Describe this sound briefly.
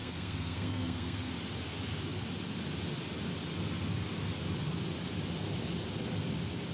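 Running machines of a used-cement-bag washing and recycling line: a loud, steady mechanical noise with a low hum and a high hiss over it.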